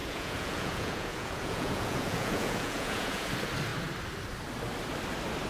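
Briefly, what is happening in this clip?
Waves washing in.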